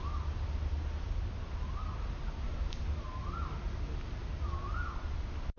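A bird calling four times, each call a short whistled note that rises and falls, about every second and a half. Under the calls runs a steady rushing noise with a low rumble. The sound cuts out briefly near the end.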